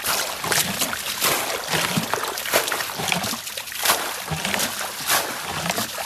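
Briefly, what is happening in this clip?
Shallow muddy water splashing and sloshing again and again as it is bailed out with a bucket and waded through barefoot.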